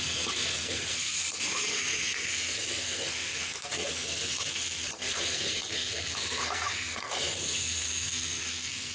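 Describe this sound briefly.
Spinach and potato curry sizzling in an aluminium kadhai while a slotted spoon stirs it, scraping and knocking against the pan again and again as the dish finishes cooking.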